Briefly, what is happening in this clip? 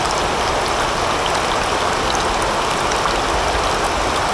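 Shallow river water babbling over stones and rocks: a steady rushing with scattered small splashes.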